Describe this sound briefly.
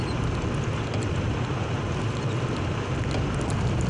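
Storm wind buffeting the microphone.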